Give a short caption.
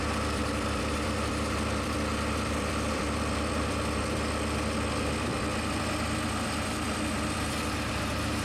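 John Deere 7530 tractor's six-cylinder diesel engine running steadily while stuck in deep mud.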